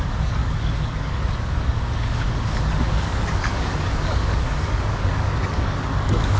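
Dense, steady din of calls from a huge flock of birds wheeling overhead, with a low steady rumble of traffic underneath.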